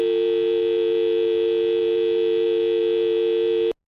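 Telephone dial tone: a steady, unbroken two-note tone that cuts off suddenly just before the end.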